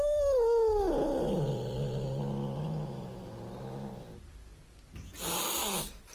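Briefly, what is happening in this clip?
Domestic cat yowling: three drawn-out calls that rise and fall in pitch, with two short bursts of noise between them.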